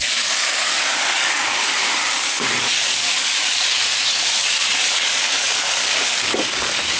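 Whole spotted snakehead fish dropped into a wide steel pan of hot oil: the oil starts sizzling suddenly just after the start and keeps frying hard with a loud, steady hiss.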